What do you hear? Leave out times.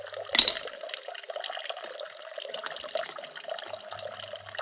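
Water running steadily from the spout of a stone spring.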